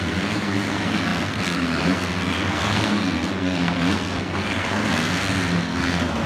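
Several motocross dirt bike engines racing around the track, revving up and down as the bikes work through the turns and jumps.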